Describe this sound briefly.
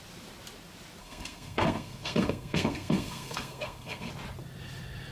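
Footsteps on a wooden floor.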